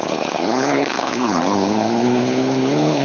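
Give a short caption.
Mitsubishi Lancer Evo IX rally car's turbocharged four-cylinder engine revving hard, the pitch climbing and dropping again and again through gear changes, with a few short high squeals. The sound jumps abruptly a couple of times as separate passes are joined.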